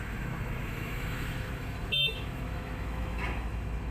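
A single short vehicle horn toot, high-pitched, a little after two seconds in, over a steady low engine and traffic rumble.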